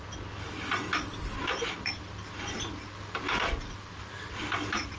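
Small, irregular clusters of sharp metallic clicks from the valve train of a single-cylinder Tecumseh 12.5 hp OHV engine as it is turned over by hand; the rocker arms are only loosely set, not yet adjusted to spec.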